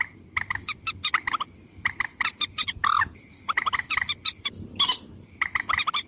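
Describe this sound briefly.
Watercock calls played as a lure: rapid series of short, sharp clucking notes repeating over and over, with a steady high tone running underneath most of the time.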